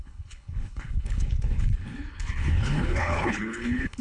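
A cow mooing: one long, low moo that bends in pitch in the second half.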